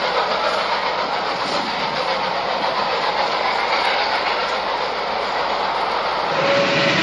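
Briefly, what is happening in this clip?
A train rolling along the rails with wheel clatter.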